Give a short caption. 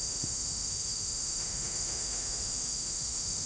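A continuous chorus of insects making a steady high-pitched drone that neither rises nor falls.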